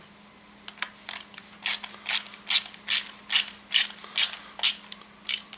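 Ratcheting screwdriver clicking as it drives a T20 Torx screw into a car door latch assembly: about a dozen sharp ratchet clicks, roughly two or three a second.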